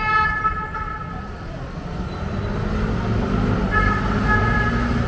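Emergency-vehicle siren sounding in city traffic: a steady high tone for about the first second, then a shorter, broken return about four seconds in, over a constant low rumble of traffic and engines that swells in the second half.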